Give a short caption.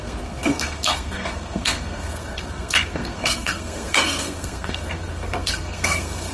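Metal forks clicking and scraping irregularly as they twirl and lift instant noodles piled on a table, with noodles slurped in between.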